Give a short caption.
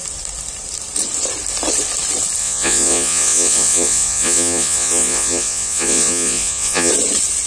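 Onion-tomato masala sizzling in oil in an earthenware clay pot, fried down with turmeric and chili powder until the oil separates.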